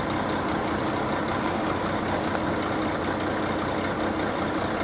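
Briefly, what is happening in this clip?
An engine idling steadily.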